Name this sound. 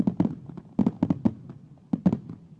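fireworks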